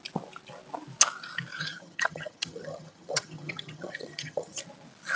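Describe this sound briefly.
Several people biting and chewing firm slices of green mango dipped in chili sauce: irregular sharp crunches and clicks with mouth sounds.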